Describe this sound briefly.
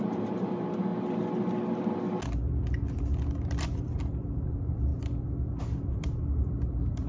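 Ambient sound in three parts: a steady hum with a few faint tones.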